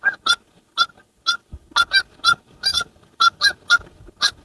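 Two geese honking in a fast, faint series of short calls, about three a second: alarm honking from geese being chased by a yellow Labrador.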